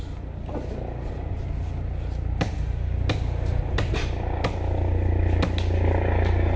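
An engine running steadily at a low pitch, getting louder and fuller about four and a half seconds in, with several sharp knocks or cracks above it.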